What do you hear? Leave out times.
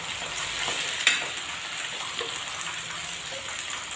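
Battered squid rings (calamari) deep-frying in hot oil, a steady sizzling hiss with a few louder sharp clicks.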